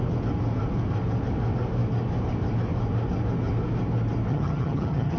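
Ship's engine-room machinery running at sea, a loud, unbroken drone with a strong low hum under a wide mechanical noise.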